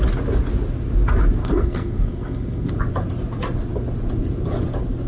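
Scattered light clicks and knocks, with one louder thump a little over a second in, over a steady low hum.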